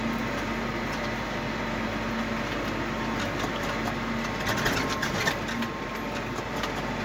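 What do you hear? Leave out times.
Case 125 tractor's diesel engine running steadily under load while pulling a 44-disc harrow, heard from inside the cab.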